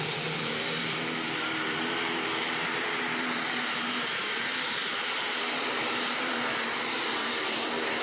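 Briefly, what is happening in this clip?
Light-limited pro stock pulling tractor's turbocharged diesel engine running hard under load while dragging the weight-transfer sled down the track. Loud and held at a steady pitch.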